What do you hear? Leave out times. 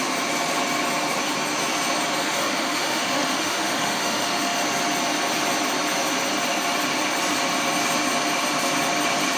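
Angeli AV-TZ vertical rotary coiler running steadily as it winds thin wire into coils: a constant machine noise with several steady tones.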